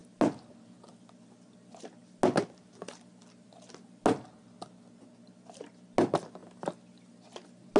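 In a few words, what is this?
plastic bottle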